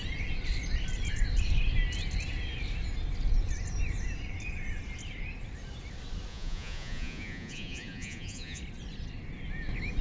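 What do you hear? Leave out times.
Many small birds chirping and singing together in quick, overlapping calls, over an uneven low rumble.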